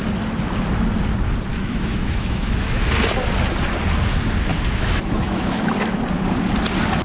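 Wind buffeting the microphone over surf washing against the rocks, with a wave surging more loudly about three seconds in.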